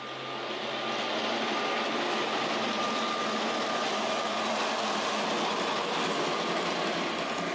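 H0-scale model electric locomotives coupled as a light-engine train, running past close by: the steady running noise of wheels and motors on the model track, swelling in over the first second or two and easing off near the end.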